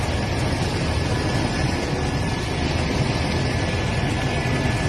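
Helicopter in flight heard from inside the cabin: steady engine and rotor noise, a loud even rush with a faint high whine held throughout.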